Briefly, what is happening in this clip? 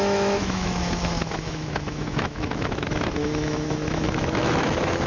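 1960 Cooper T53 Lowline racing car's engine heard on board at race pace.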